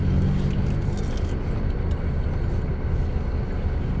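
Steady low hum of a car, heard from inside its cabin.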